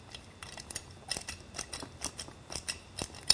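Hand Torx screwdriver tightening a bolt into the bracket of an LED light housing: a run of faint, irregular metallic clicks that grows busier after about a second.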